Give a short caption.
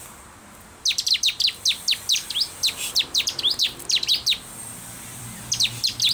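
Bar-winged prinia (ciblek) calling.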